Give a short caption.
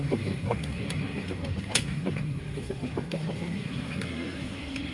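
Chickens clucking in a quick run of short calls, over a low steady rumble.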